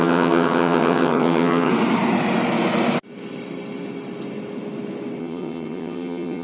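Rice combine harvester running steadily at close range, a constant engine drone with a steady hum in it. It cuts off abruptly a little past halfway and gives way to a quieter, steady drone of the combine working farther off.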